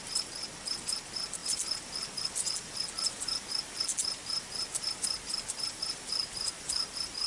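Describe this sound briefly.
Night chorus of crickets: a high, rapid, evenly pulsing chirp that runs on steadily, with a fainter lower pulsing call beneath it. Scattered sharp clicks stand out above it.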